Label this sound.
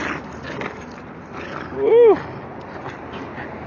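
dog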